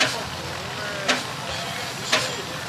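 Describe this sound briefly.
1920 Franco Tosi Tipo H1 48-litre single-cylinder air-injection diesel engine running slowly.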